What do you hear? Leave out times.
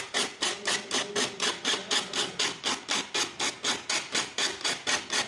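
A saw file rasping across the steel teeth of a hand saw held in a vise.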